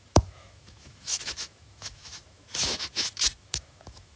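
A sharp tap, then two clusters of short, scratchy brushing sounds: a fingertip tapping and swiping across a tablet's touchscreen to scroll.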